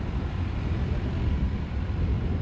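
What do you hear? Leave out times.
Road-rail utility truck's diesel engine running as it moves along the tram tracks towing a historic tram: a steady, low rumble.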